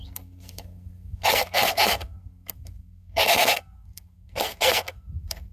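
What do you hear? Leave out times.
Plastic clicks and snaps from a 3D-printed airsoft Bren 2 electric rifle being handled as the magazine is seated, worked at and removed. The clicks come at irregular intervals.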